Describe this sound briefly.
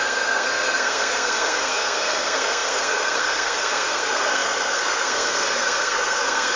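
Steady jet aircraft engine noise on an airport ramp: a high whine over a loud rush.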